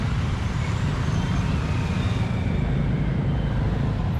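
Busy city street traffic: a steady, even rumble of motorbike and other vehicle engines.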